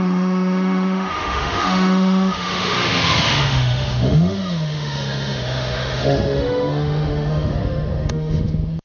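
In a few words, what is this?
rally car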